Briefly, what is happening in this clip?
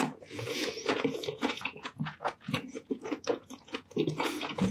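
Close-miked mukbang eating of saucy pork and rice: wet chewing and lip-smacking, with sharp crunchy bites and mouth clicks throughout.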